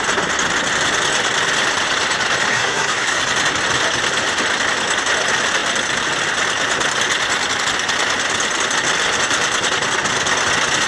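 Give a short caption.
Lightning Racer wooden roller coaster train being hauled up its chain lift hill: the lift chain and anti-rollback mechanism make a loud, steady mechanical clatter.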